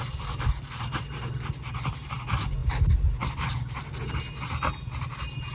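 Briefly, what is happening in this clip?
Pen writing on workbook paper: faint, irregular scratching strokes as words are written by hand.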